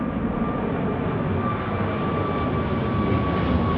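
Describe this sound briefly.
Boeing 777-300ER's twin GE90-115B turbofans at takeoff power as the jet climbs out: a steady loud roar with a fan whine that slowly falls in pitch, growing hissier toward the latter half.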